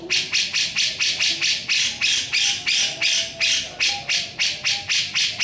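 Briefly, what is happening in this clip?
Grey-cheeked bulbul (cucak jenggot) in full 'beset'.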